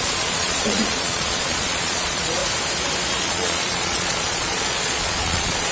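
Steady monsoon rain falling, an even hiss that keeps up without a break.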